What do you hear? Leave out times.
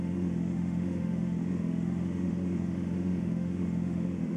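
2006 Yamaha R6 inline-four sport-bike engine idling through an aftermarket side-mounted muffler and revved in place: it climbs slowly to one long rev that falls back.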